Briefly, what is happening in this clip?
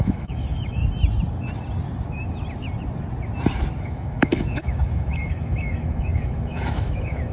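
Baseball pitches popping into a catcher's mitt.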